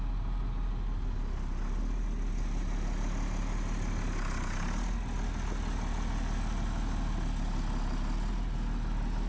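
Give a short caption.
John Deere 4640 tractor's six-cylinder turbocharged diesel engine idling steadily.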